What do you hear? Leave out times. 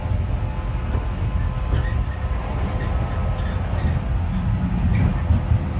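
Inside a moving electric commuter train: a steady, loud low rumble of the wheels on the track, with a faint steady hum above it.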